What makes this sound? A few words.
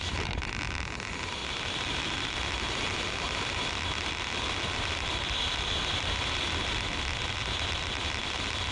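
wind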